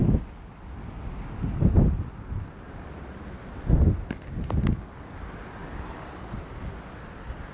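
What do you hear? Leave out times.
Wind buffeting a phone's microphone in irregular low gusts.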